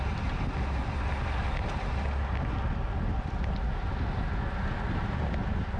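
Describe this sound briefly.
Wind rushing over the microphone of a road bicycle riding at racing speed, about 25–30 mph, a steady, heavy rush with a strong low rumble.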